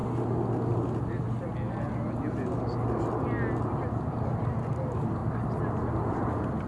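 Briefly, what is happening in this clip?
Military transport aircraft engines droning steadily overhead, with a wash of wind-like noise.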